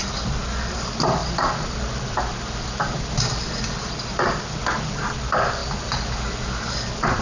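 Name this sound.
finger BMX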